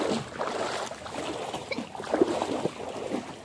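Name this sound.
water splashing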